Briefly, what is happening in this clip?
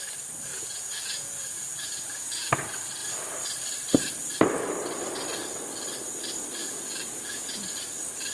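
Evening chorus of crickets and other insects.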